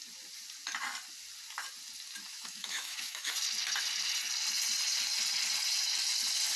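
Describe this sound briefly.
Cauliflower florets frying in a hot metal pan as fresh green coriander goes in.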